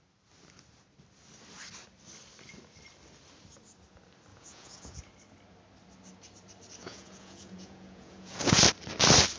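Scratching and rustling right on the phone's microphone as a kitten plays against it, with two loud rubbing noises about eight and a half and nine seconds in.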